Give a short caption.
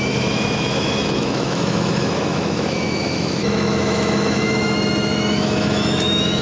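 Electric deep-sea fishing reel's motor whining as it winds in line.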